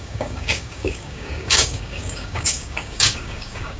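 A person chewing a mouthful of braised pork belly and rice, heard as about half a dozen short, soft wet mouth clicks spread out over the few seconds.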